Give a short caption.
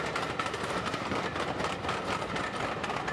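Class 31 diesel locomotive 31452, with its English Electric 12SVT engine, approaching and passing with a passenger train.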